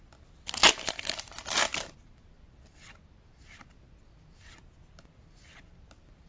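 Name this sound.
trading cards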